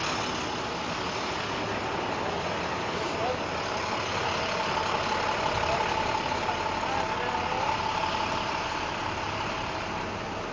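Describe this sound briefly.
School bus engines idling steadily.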